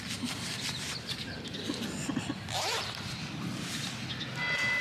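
A hooded jacket's zipper pulled in one quick, rising zip about three seconds in.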